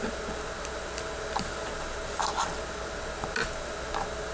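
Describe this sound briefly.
Small plastic miniature parts clicking and tapping as they are handled and fitted onto a model figure, a few scattered sharp clicks.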